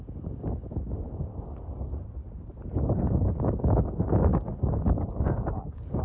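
Wind buffeting the microphone in gusts, a low rumbling flutter that grows louder about halfway through.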